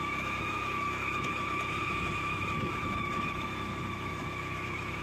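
A motor vehicle's engine running steadily as it climbs a hill road, with a steady high whine over a low rumble.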